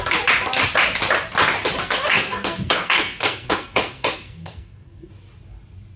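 Small audience applauding, the clapping thinning out and stopping about four and a half seconds in; after that only a faint steady hum remains.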